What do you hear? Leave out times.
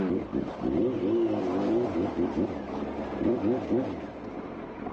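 Honda CB900F's inline-four engine revving up and down as the motorcycle is ridden at low speed.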